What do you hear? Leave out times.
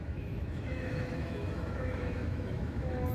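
Double-stack intermodal container cars rolling past close by: a steady rumble of steel wheels on rail, with thin, wavering squeal tones from the wheels at several pitches.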